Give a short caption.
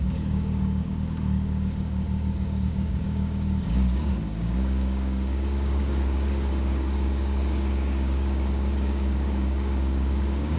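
2016 Ski-Doo Renegade X 1200 4-TEC snowmobile, its Rotax three-cylinder four-stroke engine idling through the stock exhaust.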